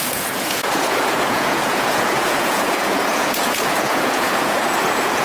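Steady rush of a fast-flowing river over stones, stepping up in level about half a second in, with a couple of faint clicks near the middle.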